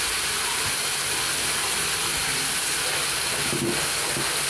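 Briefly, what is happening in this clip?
Bacon-wrapped chicken sizzling in a hot flip-style waffle maker, a steady hiss of frying grease and steam.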